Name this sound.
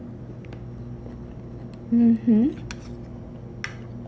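chopsticks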